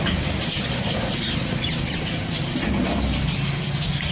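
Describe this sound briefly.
Scattered faint bird chirps over a steady low background rumble.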